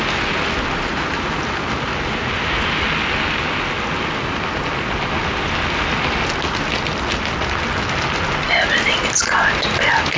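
A faint steady hiss, with a few faint clicks, then a woman's soft whispering near the end.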